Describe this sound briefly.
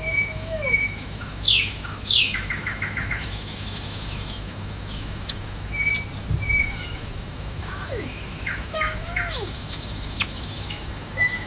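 A steady, high-pitched chorus of insects, with birds chirping now and then in short whistled notes and a few rapid trills.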